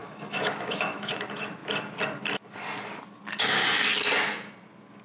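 Lever handle of a Dorian SDN40CA wedge lock tool post being threaded into the tool post's flange nut: small metallic clicks and rattles, then a louder scrape about three and a half seconds in.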